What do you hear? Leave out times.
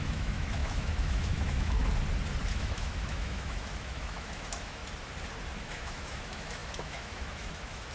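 Steady rain falling and splashing on hard surfaces, with scattered individual drip ticks.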